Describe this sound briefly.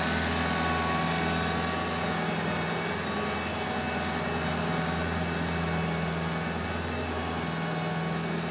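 Compact tractor's engine running steadily under load while driving a PTO-powered Maschio power harrow whose rotating tines till the soil.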